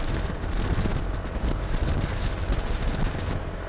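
Wind buffeting the microphone of a rider on a moving automatic scooter, a steady low rumble with the scooter's engine and road noise underneath.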